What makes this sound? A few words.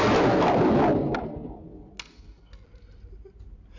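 gunshot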